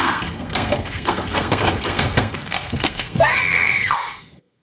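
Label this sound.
sound effects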